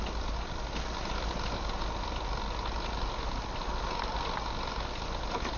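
Steady low rumble of a car's engine and road noise heard inside the cabin as it moves slowly in traffic, with a few faint short clicks near the end.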